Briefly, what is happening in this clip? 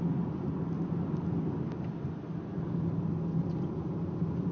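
Steady engine and tyre rumble of a moving car, heard from inside the cabin.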